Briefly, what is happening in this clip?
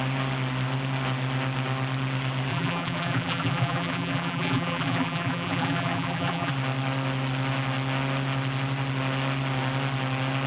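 Octocopter's electric motors and propellers buzzing.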